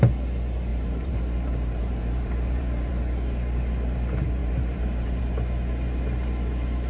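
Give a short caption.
A steady low mechanical hum.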